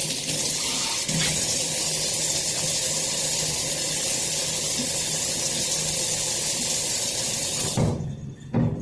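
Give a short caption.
Kitchen faucet running steadily into the sink while dishes are washed by hand.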